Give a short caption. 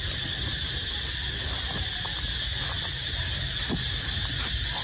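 Steady drone of insects, held at a constant high pitch, over a low outdoor rumble.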